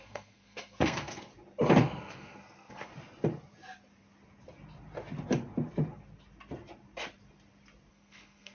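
Knocks and clunks of a pocket bike being set down and shifted about on a wooden workbench. The two loudest thuds come about one and two seconds in, followed by lighter knocks and rattles.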